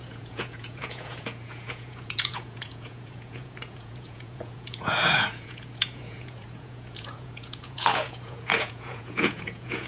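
Chewing and crunching of a Golden Oreo vanilla sandwich cookie close to the microphone: scattered crisp crunches that come thicker near the end, with one longer noisy sound about four and a half seconds in. A steady low hum runs underneath.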